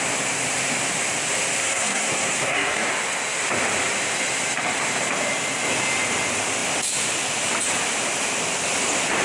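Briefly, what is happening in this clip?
Industrial plywood sanding machine running: a steady, loud grinding noise over a low hum, with a few short knocks here and there.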